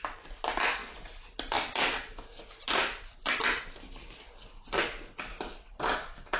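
Stiff cardstock rustling and scraping in the hands as a card is slid into and out of its cardstock envelope, in short, irregular strokes.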